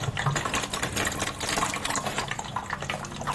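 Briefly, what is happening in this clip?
Metal spoon scraping and clicking against a plastic mesh sieve as it presses wet, ground cucumber pulp, with juice dripping through into the jar below; irregular small clicks and scrapes throughout.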